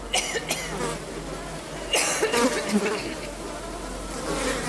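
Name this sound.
flies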